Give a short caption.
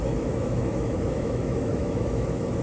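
Steady in-flight aircraft noise heard aboard a refuelling tanker: a constant rush of engines and airflow with a steady hum running through it.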